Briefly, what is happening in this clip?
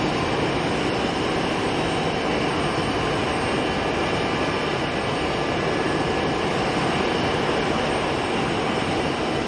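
Boeing C-17 Globemaster III on final approach, its four Pratt & Whitney F117 turbofan engines giving a steady, unbroken jet noise.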